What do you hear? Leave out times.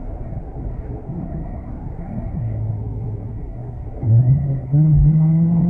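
BMW 330's straight-six engine heard from inside the cabin, revving up and falling back again and again while drifting.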